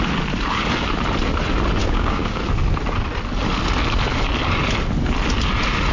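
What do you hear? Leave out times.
Mountain bike descending a wet dirt trail, heard from an on-bike or on-rider camera: steady wind rush on the microphone mixed with the tyres rolling over dirt and fallen leaves and the bike rattling.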